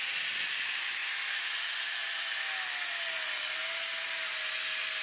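Corded angle grinder fitted with a chainsaw bar and chain, running steadily as it saws through a log. Its motor whine sags in pitch about three seconds in, as it is loaded by the cut.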